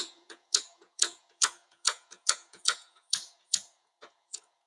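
Razor blade scraping at fresh paint on a car hood in short, sharp strokes, about four a second, digging out a gnat stuck in the paint. The strokes stop shortly before the end.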